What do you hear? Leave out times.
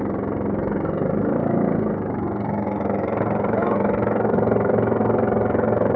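Motorized outrigger boat's engine running steadily while the boat is underway.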